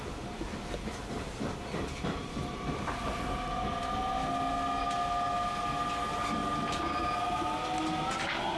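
Hanshin electric commuter train running, heard from inside the carriage: a steady rumble of wheels on rail with scattered clicks over rail joints. A motor whine sits over it and starts to rise in pitch near the end.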